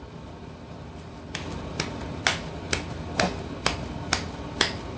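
A handful of ground beef-and-pork patty mix slapped between gloved palms to shape a burger patty and press the air out: nine sharp slaps, about two a second, starting one and a half seconds in.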